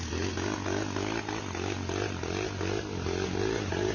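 Motorcycle engine running with a steady low drone and a rhythmic rattling pulse about three times a second.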